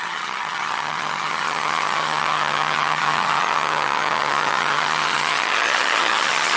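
Citilink Airbus A320-200's twin jet engines running at taxi power as the airliner turns onto the runway: a steady rushing whine with a low hum underneath, swelling a little about two seconds in.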